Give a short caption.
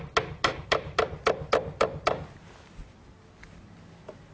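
Claw hammer driving a nail into a wooden tongue-and-groove soffit board overhead.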